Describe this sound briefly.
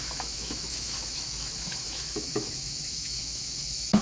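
Sauce simmering in a pan, with scattered small pops and spoon clicks over a steady high hiss.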